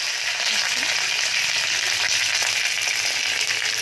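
Green chillies and curry leaves sizzling in hot oil in an aluminium kadai as a tempering, a steady hiss with frequent small crackles and pops.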